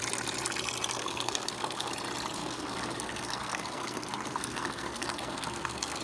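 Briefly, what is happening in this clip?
Garden hose stream pouring into the water trough of an evaporative swamp cooler, filling the reservoir before start-up.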